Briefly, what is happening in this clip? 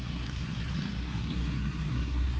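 Engine of a slow-moving vehicle running steadily, a low rumble without much change in pitch.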